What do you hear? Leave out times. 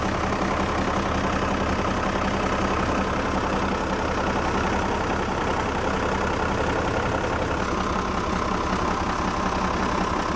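Yamaha FC27's turbocharged inboard engine idling steadily, heard close up from the open engine compartment.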